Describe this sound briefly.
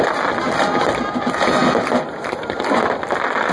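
Fireworks going off in quick succession: irregular sharp bangs and pops over continuous crackling.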